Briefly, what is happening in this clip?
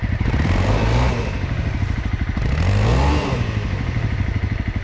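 Honda CRF250L's single-cylinder engine idling with a steady thumping beat.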